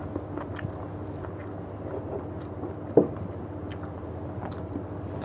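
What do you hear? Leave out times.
People eating by hand: chewing, with small wet clicks and smacks as fingers pick at fish and rice, over a steady low hum.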